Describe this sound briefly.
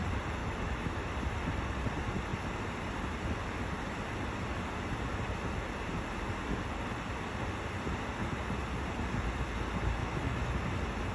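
Car driving on a wet, slushy, snow-covered road, heard from inside the cabin: a steady rumble of tyres and engine with road hiss.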